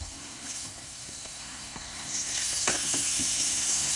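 A few light knocks, then about two seconds in a steady high hiss starts and keeps going.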